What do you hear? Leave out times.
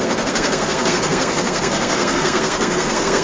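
Pencil drawing on the paper of a spiral-bound sketchpad: a steady, continuous sound of close strokes on paper.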